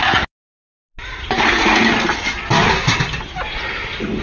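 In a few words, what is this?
dishes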